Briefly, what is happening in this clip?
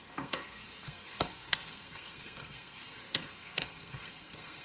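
A metal spoon stirring a thick soy and oyster sauce mixture in a ceramic bowl, with irregular sharp clinks of the spoon against the bowl over a soft wet swishing.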